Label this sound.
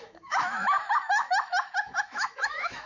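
laughter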